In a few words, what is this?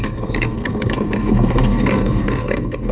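wind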